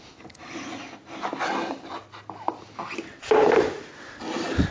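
A marking tool rubbing and scratching along the edge of a wooden box in a few short strokes, then a loud wooden knock on the bench about three and a half seconds in.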